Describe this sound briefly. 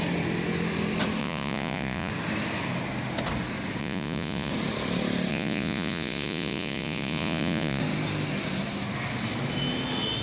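Road traffic noise: vehicle engines running and passing, a steady hum.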